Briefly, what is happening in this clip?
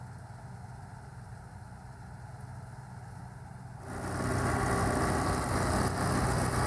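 John Deere 330 combine harvester running while harvesting oats.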